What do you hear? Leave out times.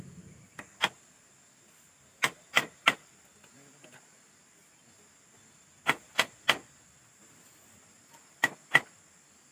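Sharp, hollow knocks in quick groups of two to four as a metal chisel is struck into a green bamboo pole to cut a hole, each blow ringing briefly off the hollow bamboo.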